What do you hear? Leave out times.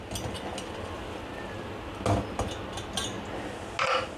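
Stainless steel bowl and spoon knocking against the gas stove's grates as the bowl of sugar syrup is lifted off the burner and set down on another.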